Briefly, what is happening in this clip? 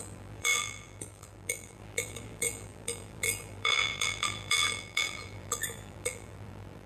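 Utensil clinking and tapping against the inside of a glass mixing bowl, scraping out the last of the salad dressing: a quick irregular run of bright, briefly ringing clinks.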